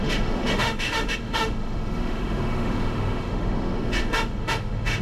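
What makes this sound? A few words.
bus horn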